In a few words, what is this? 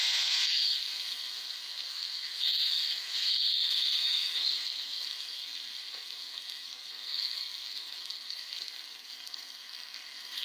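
frying batter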